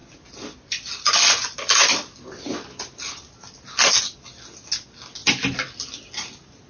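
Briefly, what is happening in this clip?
Crisp papad being bitten and crunched up close, several loud crunches with chewing and wet mouth sounds in between.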